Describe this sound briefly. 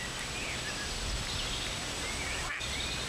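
Ducks quacking.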